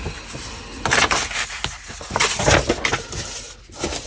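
Paper rustling and sliding as paper-bag journal pages and paper pieces are handled, in a few short rustles about a second in and again about two and a half seconds in.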